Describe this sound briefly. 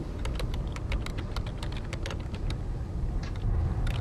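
Typing on a computer keyboard: two short, irregular runs of keystroke clicks over a steady low rumble.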